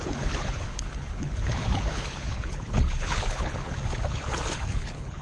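Kayak paddle strokes dipping and splashing on alternate sides, with choppy water slapping against the hull and wind rumbling on the microphone.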